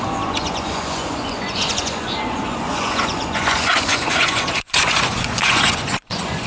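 Steady outdoor background noise with a handful of sharp knocks and rustles from a handheld camera being handled, broken by abrupt dropouts in the second half.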